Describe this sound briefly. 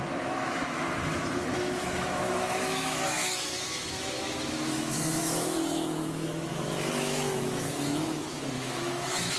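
Endurance race car engines running at speed, cars passing one after another.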